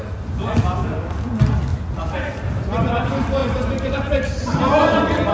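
Players' voices calling out across a large, echoing indoor hall during a five-a-side football game, with a single thud about one and a half seconds in.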